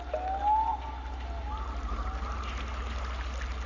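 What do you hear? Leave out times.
Ambient documentary soundtrack.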